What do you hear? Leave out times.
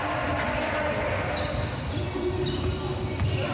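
Basketball bouncing on a hardwood sports-hall floor during play, a run of low thumps, with players' voices calling out in the hall.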